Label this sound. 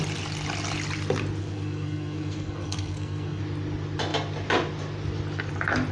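pouring water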